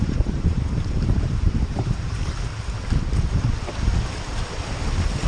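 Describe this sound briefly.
River water washing around a rowed raft.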